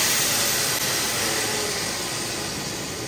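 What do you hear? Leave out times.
Angle grinder grinding into a deep crack in a steel trailer axle to grind it out before welding.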